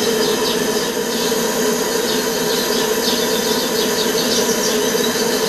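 Steady hum of the vertical fire-tube boiler's pressurized liquid-fuel burner firing while the boiler heats up, with faint high chirps over it.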